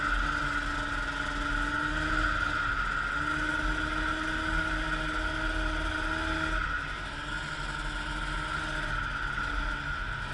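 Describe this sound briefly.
1979 Arctic Cat El Tigre 6000 snowmobile's liquid-cooled 440cc two-stroke engine running under way.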